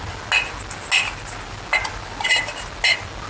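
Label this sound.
metal can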